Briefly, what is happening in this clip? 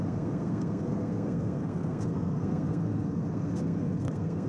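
Steady, deep cabin noise of an Airbus A319-111 airliner in cruise: the drone of its CFM56-5B turbofan engines and rushing airflow, unchanging throughout.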